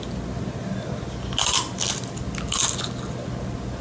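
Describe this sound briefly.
Tortilla chip being bitten and crunched.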